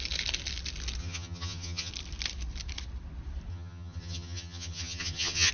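Close, crackly rustling and scratching of a cat's fur and the carpet being rubbed as the cat rolls about and a hand plays with it, right by the phone's microphone. There is a brief dropout at the very start, and the crackling is densest just after it and again near the end.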